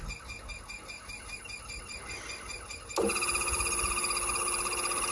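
Small AC motor driven by a Mitsubishi FR-E800 frequency inverter, ticking faintly and regularly as it turns. About three seconds in, a click brings a loud steady electrical whine with a high tone, which cuts off suddenly about two seconds later.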